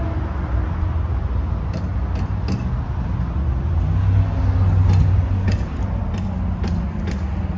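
Flatbed pickup truck's engine idling steadily, with a few light metallic clicks scattered over it.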